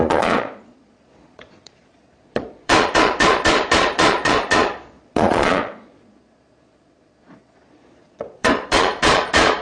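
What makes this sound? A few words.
hammer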